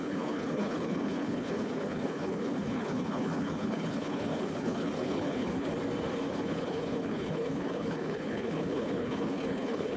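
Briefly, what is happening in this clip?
Two propane burners firing a homemade firebrick forge, running steadily with a loud, even rush of gas and flame: the forge is at working heat.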